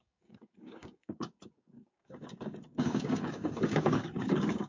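Hard plastic wheels of a toddler's push-along ride-on toy car rattling over concrete paving slabs, starting a little over two seconds in after a few light knocks and getting louder as it rolls.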